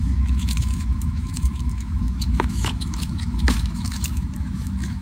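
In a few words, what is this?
cooking snails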